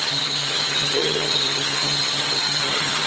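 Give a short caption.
Aeroquad quadcopter's electric motors and propellers running hard under the load of a person it is trying to lift.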